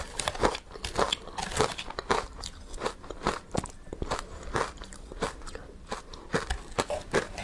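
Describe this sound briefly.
Close-miked crunching and chewing of ice dusted with matcha powder: a dense, continuous run of sharp, crisp crunches as the icy mouthfuls are bitten and ground.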